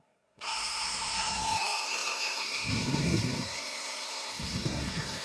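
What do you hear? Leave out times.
Bosch GSB18V-1330C cordless hammer drill driving a long lag screw into stacked lumber.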